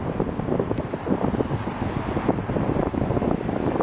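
Wind buffeting the microphone over the rumble of passing cars and a long freight train rolling by.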